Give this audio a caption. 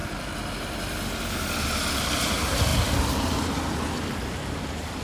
Sound effects > Vehicles
A car passing by from distance on Lindforsinkatu 2 road, Hervanta aera. Recorded in November's afternoon with iphone 15 pro max. Road is wet.
rain, tampere, vehicle